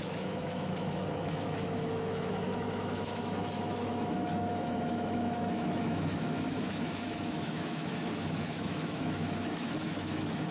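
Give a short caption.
Animal feed pellet mill running steadily under load, pressing feed into 8 mm pellets: a constant machine hum with a few steady tones under a dense, even grinding noise.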